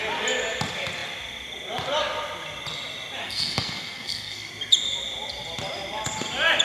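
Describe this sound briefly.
Basketball being bounced and shot during a pickup game, the ball thudding on the hard court now and then, with players calling out and talking throughout.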